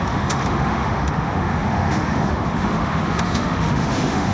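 Steady low outdoor background rumble of vehicle traffic, with a few light clicks scattered through it.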